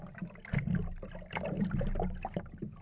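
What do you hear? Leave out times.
Water rushing and splashing against a kiteboard, heard from a camera mounted on the board, with wind buffeting the microphone.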